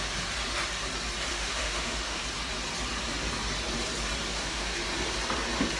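A steady, even hiss, with a couple of faint knocks near the end.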